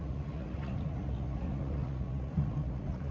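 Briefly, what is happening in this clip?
Ship's swimming-pool water sloshing in waves and washing over the pool edge onto the deck, with wind buffeting the microphone and a steady low hum underneath.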